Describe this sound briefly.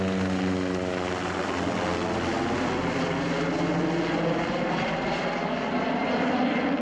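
A propeller airplane flying over: its engine and propeller drone grows louder.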